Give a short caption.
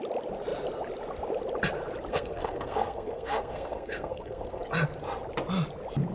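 Water bubbling in a pot with a steady fizzing, trickling sound.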